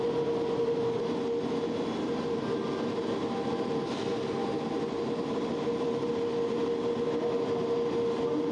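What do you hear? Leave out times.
Gas-turbine trainset's turbine running while the train stands at the platform, a steady whine over a rushing noise with no change in pitch.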